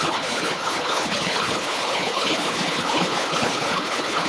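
Steady rain falling, an even, unbroken noise with no separate strikes.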